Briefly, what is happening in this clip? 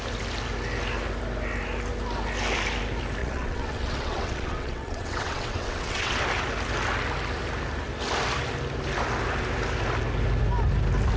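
Small waves lapping on a shingle beach.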